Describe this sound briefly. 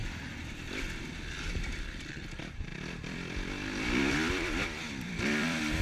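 Kawasaki KX250F motocross bike's four-stroke single-cylinder engine, heard from on the bike, revving hard and dropping back again and again as it is ridden around the track. The pitch climbs in several long rising runs and falls between them.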